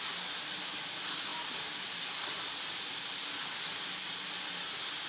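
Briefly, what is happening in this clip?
Silk reeling machine running steadily, a constant whirring hiss with a faint low hum.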